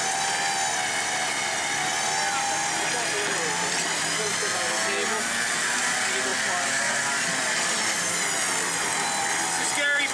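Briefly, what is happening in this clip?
A vehicle winch reeling in its cable under heavy load as it drags a stuck Jeep out of the mud.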